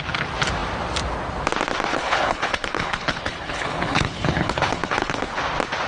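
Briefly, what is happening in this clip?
Fireworks going off: a quick string of sharp bangs and pops from aerial shells and comets.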